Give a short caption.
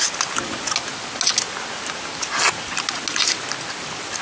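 Close-miked eating: a man chewing pieces of curried snake by hand.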